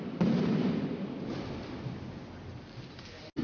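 Jumping stilts landing hard on a gym floor: two heavy thuds about a second apart, the first right at the start, each echoing for a second or more in a large hall.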